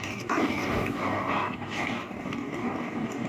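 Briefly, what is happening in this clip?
A metal spoon stirring cut petha pieces in water in a metal pot: clinks and scrapes.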